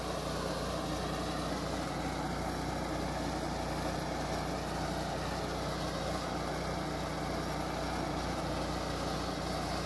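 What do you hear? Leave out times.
Small engine of a walk-behind two-wheel power reaper running steadily under load as the machine cuts tall fodder grass.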